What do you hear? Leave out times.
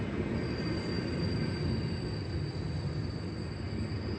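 Double-deck regional electric train passing over a level crossing.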